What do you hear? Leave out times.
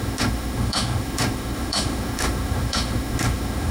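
Wooden Magica gear clock ticking without its damping pads.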